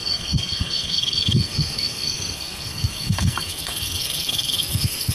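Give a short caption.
Night insects trilling steadily in high, pulsing chirrs.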